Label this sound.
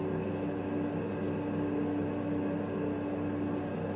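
hum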